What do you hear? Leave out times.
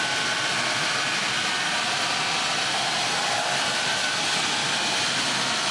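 Wood sawdust making machine, a crusher that grinds whole logs into fine powder, running steadily under load with a loud, even noise as it discharges sawdust.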